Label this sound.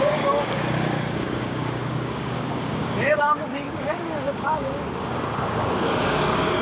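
traffic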